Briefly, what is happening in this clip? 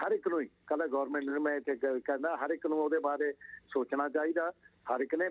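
A man talking over a telephone line, the voice thin and narrow with nothing above the phone's range. Only speech.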